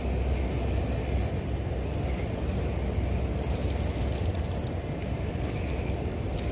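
Steady outdoor riverside ambience: a low rumble, like wind on the microphone, under a thin steady high tone, with a few faint clicks near the end.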